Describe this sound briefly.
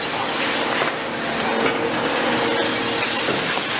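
CAT 336F long-front demolition excavator at work.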